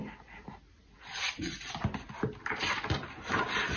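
Paper pages of a picture book being handled and turned by hand. The rustling and small crinkles start about a second in.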